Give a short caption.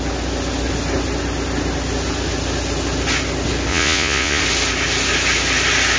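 Heavy truck running with a steady low engine hum.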